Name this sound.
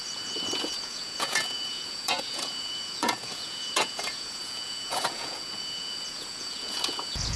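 knocking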